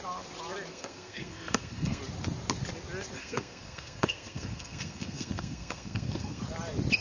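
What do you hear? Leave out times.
A basketball bouncing on a hard outdoor court as it is dribbled, a string of sharp, irregular thuds, with players' footsteps and voices in the background.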